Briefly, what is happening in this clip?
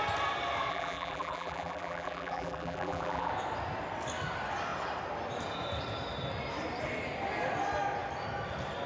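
Busy volleyball gym: overlapping voices of players and spectators, volleyballs being struck and bouncing on the hardwood floor, and frequent short high squeaks of sneakers, all echoing in a large hall.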